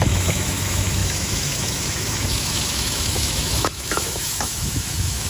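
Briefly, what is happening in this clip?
Shrimp sizzling as they fry in a hot steel wok, with a metal spatula scraping and clinking against the pan as it is stir-fried. There is a steady hiss over a low rumble, dotted with short ticks from the spatula.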